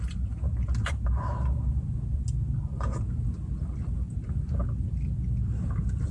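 Drinking from a small plastic cup, with faint sips, swallows and light plastic clicks, over the steady low hum of a car's interior.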